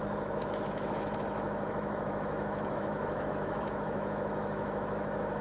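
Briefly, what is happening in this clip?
Compact tractor's engine running steadily at a constant speed while it drives the hydraulics of a tractor-mounted LW-6 backhoe digging soil, with a few faint light clicks.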